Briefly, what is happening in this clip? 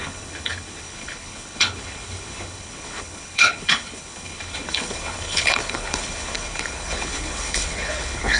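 Tableware clinking during a meal.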